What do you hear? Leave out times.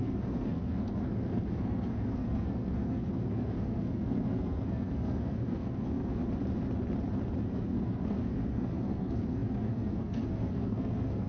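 Steady low rumble inside the cabin of an Airbus A340-300 taxiing, its four CFM56 engines at low taxi power.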